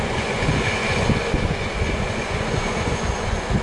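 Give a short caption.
Passenger coaches of a charter train passing at speed close by, with a steady rolling noise from the wheels on the rails.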